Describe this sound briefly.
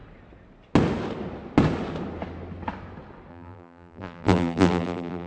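Aerial fireworks shells bursting: sharp bangs, each trailing off in a long echoing rumble.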